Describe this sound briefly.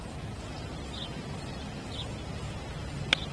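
Short, high bird chirps repeating over a low steady hum.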